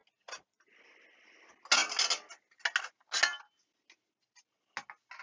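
Fluke 8810A bench multimeter's case being taken apart by hand. A soft scrape is followed by three loud clatters and knocks of the cover and chassis over about two seconds, then a few lighter clicks near the end.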